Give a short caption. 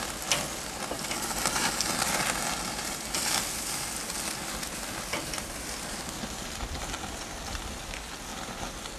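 Tiger prawns sizzling on a charcoal barbecue grate: a steady hiss with a few sharp clicks as metal tongs lift them off the grill.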